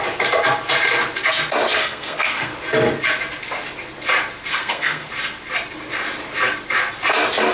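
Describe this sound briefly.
Scattered light knocks and metallic clinks from handling long wood screws and a length of 3x2 timber held up against a wall.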